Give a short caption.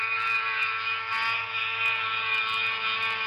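A 2002 Ski-Doo MXZ-X snowmobile's two-stroke engine running at high revs while the sled skims across open water.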